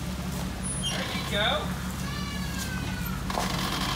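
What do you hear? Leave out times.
Jeep Wrangler engine running steadily at low revs as the Jeep crawls over a rock ledge, with people talking in the background.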